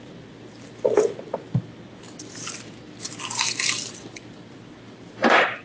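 Dry garlic skins crackling and rustling as a head of garlic is broken apart and peeled by hand, with a few light knocks on the counter and one sharp, loud knock shortly before the end.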